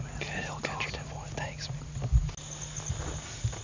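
A man whispering, too softly for words to be made out, with one dull bump about halfway through. A faint, steady high tone comes in just after the bump.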